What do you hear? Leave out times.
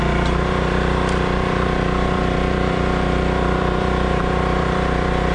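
Engine of a hydraulic firewood splitter running steadily, with about five sharp cracks and knocks as the wedge splits the wood.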